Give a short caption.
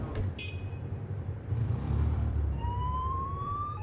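Police escort sirens.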